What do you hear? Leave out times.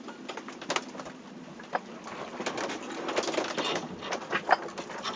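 A sailboat working in a storm, heard from inside the cabin.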